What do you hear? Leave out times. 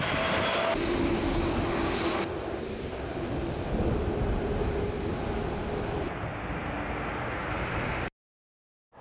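Jet engines of a Boeing 747-8F freighter on approach, in a string of edited clips joined by abrupt cuts.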